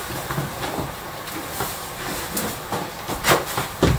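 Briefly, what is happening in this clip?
Scattered soft thumps and knocks of a person moving about a room and handling things.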